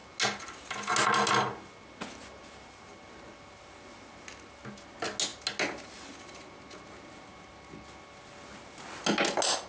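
A cockatiel's beak clicking and rattling on a slim paintbrush handle as it bites and pecks at it: three short bursts of rapid hard clicks, about a second each, the first near the start, one in the middle and one near the end.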